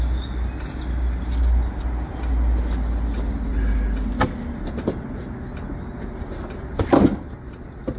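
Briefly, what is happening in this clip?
Heavy wood knocking on wood: timber cribbing blocks and an apple log being set down and shifted, a handful of sharp knocks with quiet handling in between.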